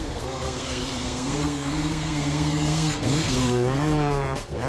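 Enduro dirt-bike engine running under changing throttle. Its pitch holds fairly steady, then rises sharply about three seconds in, and drops and climbs quickly again near the end.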